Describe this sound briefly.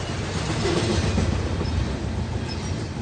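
Double-stack intermodal well cars rolling past at speed: a steady rumble and clacking of steel wheels on rail that swells louder several times, with a faint high-pitched squeal from the wheels at times.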